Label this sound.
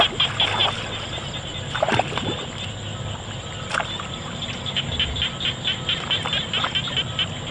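frog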